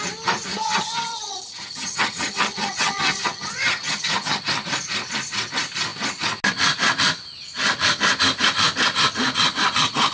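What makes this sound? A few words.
woodworking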